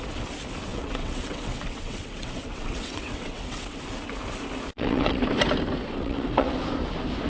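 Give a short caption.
Wind rushing over the microphone of a riding mountain bike, over the rumble of its tyres rolling on a grassy dirt trail, with occasional clicks and knocks from the bike.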